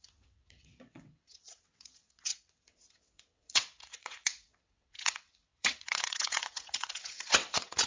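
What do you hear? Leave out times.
Soft, airy modelling clay crackling and tearing as fingers unroll, squeeze and stretch it apart. Scattered sharp clicks.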